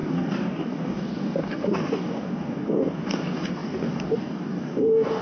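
A hooked rainbow trout splashing and swirling at the surface as it is played in close to the bank: a few scattered short splashes over a steady background of wind and water.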